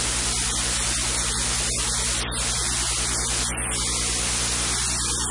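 Steady electrical hiss with a low, even mains hum underneath: the recording's noise floor, with no other sound standing out.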